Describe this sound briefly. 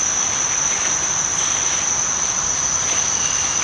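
Steady, unbroken high-pitched drone of forest insects.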